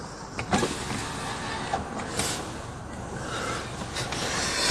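Handling noise from a phone being moved about inside a car cabin: low rustling with a few light knocks, one about a second in and another near the end.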